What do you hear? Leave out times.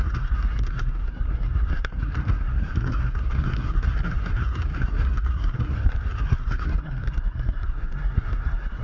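Wind rushing over a camera mounted outside a car at highway speed, with a steady low rumble of road and engine underneath.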